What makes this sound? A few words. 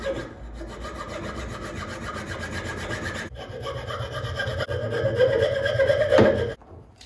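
hacksaw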